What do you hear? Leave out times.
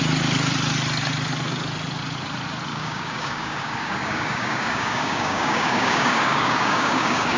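Passing road traffic.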